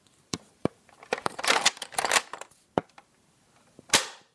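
Modded Nerf Longstrike dart blaster being worked by hand: plastic clicks and clattering as the bolt is racked, then one sharp bang about four seconds in as it fires. The bang is the spring plunger slamming forward unimpeded, loud because the air restrictor has been knocked out of the barrel.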